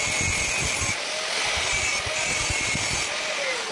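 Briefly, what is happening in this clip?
Angle grinder cutting through flat steel bar, a loud steady grinding with the motor's whine.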